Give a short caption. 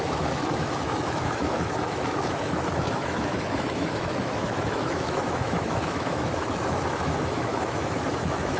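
River water flowing with a steady, even rush.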